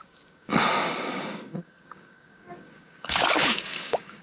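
Water splashing twice as a small fish is let go back into the pond: a short splash about half a second in that fades out, then a louder splash past the middle.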